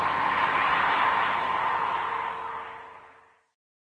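A car driving, its engine and tyre noise with a steady hum fading out over about three seconds, then silence.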